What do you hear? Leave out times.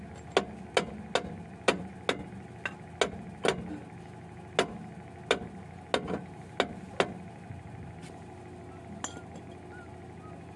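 Repeated sharp hammer taps on a Honda Fit rear brake drum, seating it back over the new wheel bearing hub. A few scattered blows come first.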